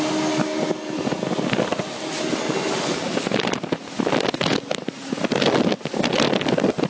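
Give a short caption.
Yamaha WaveRunner FX High Output personal watercraft running under way, its four-stroke engine tone shifting up and down in pitch as it turns.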